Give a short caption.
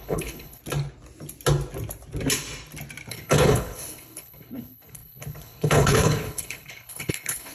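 Metal clicks and clunks of a hinged chrome door on a small recessed wall compartment being pulled open and handled.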